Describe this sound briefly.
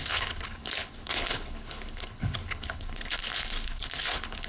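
Cellophane wrappers of Prizm Cello basketball card packs crinkling and tearing as they are torn open and handled, with dense, irregular sharp crackles.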